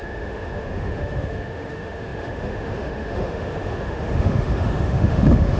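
Wind rumbling and buffeting on an outdoor microphone, gusting louder about four seconds in, over a steady thin high tone.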